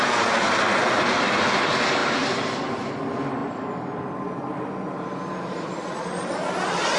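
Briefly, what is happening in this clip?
Turbine engine of a Sebart Avanti S RC jet flying past.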